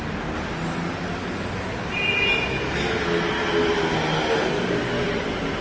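Street traffic noise with a heavy vehicle, such as a bus, rumbling past, and a brief high squeal about one and a half seconds in.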